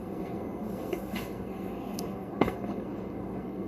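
Mouth sounds of someone chewing a mouthful of dry raw cornstarch: a few soft clicks and crunches, the sharpest about two and a half seconds in, over a steady low hum.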